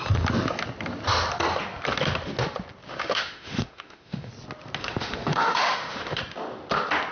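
Handling noise: irregular clicks, knocks and rustling as a handheld camera and a plastic foam-dart blaster are jostled on the move.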